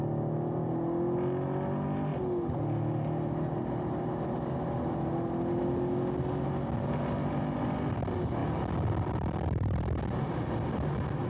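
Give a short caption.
Chevrolet Camaro SS 1LE's 6.2-litre V8 running hard, its pitch climbing under acceleration and breaking off at the gear changes.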